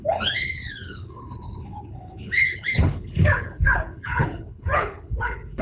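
A child's voice: a high squeal that rises and falls about half a second in, then a string of short, rhythmic shouted syllables about two a second.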